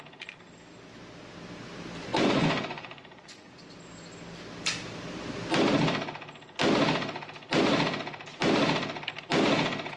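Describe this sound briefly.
Pistol shots from an FN FNX-45 Tactical, a .45 ACP pistol.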